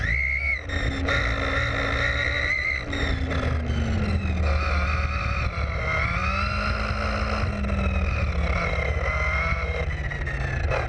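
Onboard sound of a Vaterra Glamis Uno RC buggy: its electric motor and drivetrain whine, rising sharply near the start and then falling and rising again with the throttle, over steady tyre and wind rumble.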